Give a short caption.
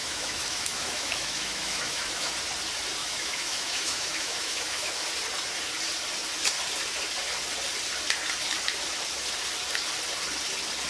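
Steady rushing of water, with a few short clicks of mussel shells being handled and pried open.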